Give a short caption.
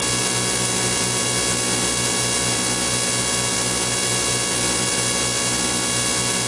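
Steady electrical hum with many even overtones over a constant hiss, unchanging throughout: the noise floor of a blank stretch of audio track.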